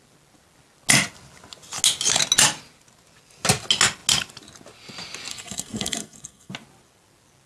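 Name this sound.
desoldering pump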